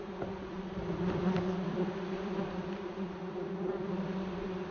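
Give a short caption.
A swarm of wasps buzzing steadily around their opened nest, with a few short knocks as combs are worked loose.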